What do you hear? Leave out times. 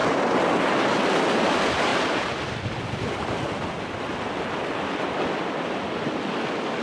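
Ocean surf breaking and washing up a beach.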